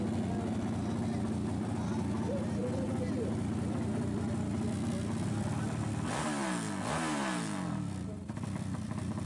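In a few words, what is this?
motorcycle engine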